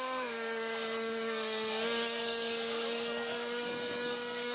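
Electric ducted fan of an R/C jet whining steadily in flight, its pitch dropping slightly about half a second in and rising a little around two seconds in.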